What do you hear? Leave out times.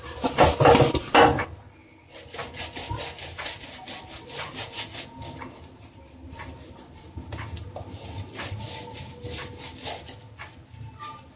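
Shaving brush working shave-soap lather, a wet scratchy rubbing in quick strokes.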